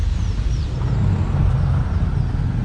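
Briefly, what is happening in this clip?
Steady low rumble of outdoor background noise.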